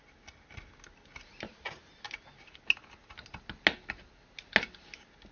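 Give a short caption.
Small plastic clicks and taps of cable connectors being pushed onto a circuit board's header pins and the parts being handled. An irregular scatter of clicks.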